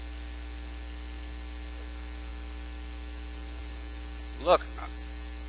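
Steady electrical mains hum in the recording chain, a low constant drone with fainter steady tones above it. A brief vocal sound from the preacher cuts in about four and a half seconds in.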